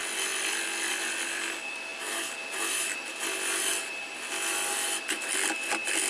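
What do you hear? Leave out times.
Turning tool cutting the spinning base of a curly maple bowl blank on a wood lathe: a hissing shear of shavings that stops and starts again many times as the tool is pushed in and eased off, over a steady thin high tone.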